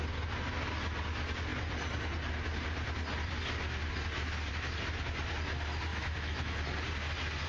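Loaded iron-ore hopper wagons of a freight train rolling past with a steady low rumble, their steel wheels running over the rails.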